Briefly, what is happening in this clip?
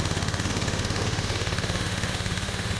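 Small engine of a motorized snow tow running.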